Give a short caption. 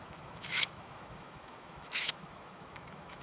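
Carbide edge of a dull router bit rubbed across a coarse DMT credit-card diamond whetstone.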